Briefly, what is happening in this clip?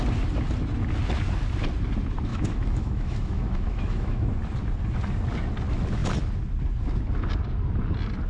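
Wind buffeting the microphone over a steady low rumble as a mountain bike rolls along a sandy dirt track, with frequent clicks and rattles from the bike over the bumps.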